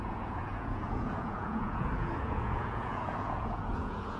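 Downtown street traffic: a steady rumble of car engines and tyre noise that swells and eases as vehicles pass.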